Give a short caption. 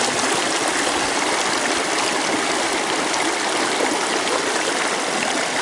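Small snow-banked stream running, a steady rush of flowing water.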